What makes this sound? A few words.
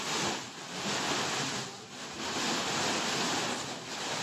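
plastic sheet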